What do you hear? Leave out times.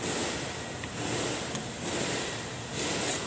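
Pliers and a spring hose clamp being worked on a fuel-filter hose.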